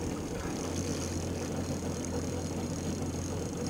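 Outboard motor of a Yamaha 190 FSH fishing boat idling with a steady low hum.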